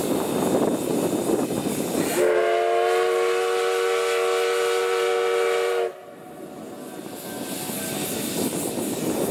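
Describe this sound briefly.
JNR Class C11 tank steam locomotive venting steam with a loud steady hiss.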